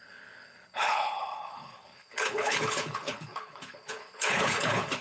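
A short breathy sound about half a second in, then two bouts of quiet knocks and rustling as a portable generator is handled.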